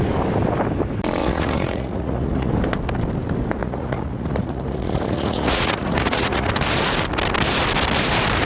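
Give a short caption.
Wind buffeting the microphone of a moving camera, over a low, steady vehicle engine rumble in road traffic.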